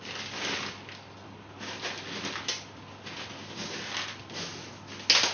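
A cat scratching in a litter box of pellet litter, the pellets scraping and rattling in three short bouts of digging, then several quicker, louder strokes near the end.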